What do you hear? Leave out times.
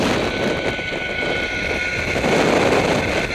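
Steady rush of wind over the microphone during a fast zipline descent, mixed with the trolley's pulleys running along the steel cable.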